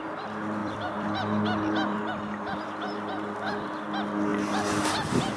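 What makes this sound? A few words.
pied stilt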